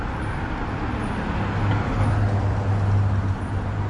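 City street traffic: steady road noise from passing cars. A low engine hum swells about halfway through as a vehicle goes by.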